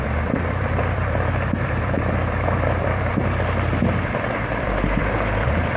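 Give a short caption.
Steady outdoor rumble, like wind on the microphone and distant traffic.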